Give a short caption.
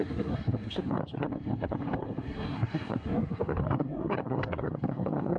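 Heavy, gusty wind buffeting the microphone of a phone filming from a moving vehicle, over steady road and engine noise.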